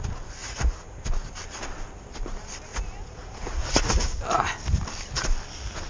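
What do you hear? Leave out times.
Skis, poles and clothing moving in deep powder snow: scattered crunches, scuffs and low thumps.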